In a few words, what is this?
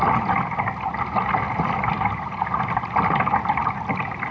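water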